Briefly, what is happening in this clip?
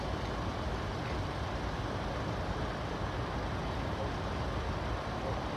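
Steady low rumble and hiss of distant vehicle noise, even throughout with no distinct events.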